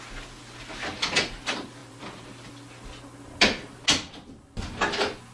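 Footsteps and soft knocks, then a door being opened, with sharp clicks and knocks of its handle and latch starting about three and a half seconds in.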